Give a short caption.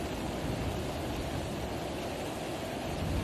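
Heavy rain pouring down and floodwater rushing through a street: a loud, steady hiss.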